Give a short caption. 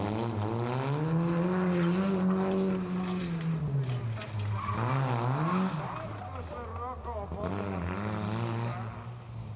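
Fiat 126p's small two-cylinder engine revved hard and backed off again and again as the car is thrown round a loose gravel course.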